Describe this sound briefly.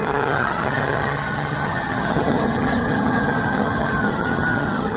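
New Holland T8.390 tractor's six-cylinder diesel engine idling steadily.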